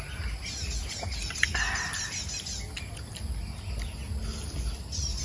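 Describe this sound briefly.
Animal calls in several separate bursts over a steady low rumble.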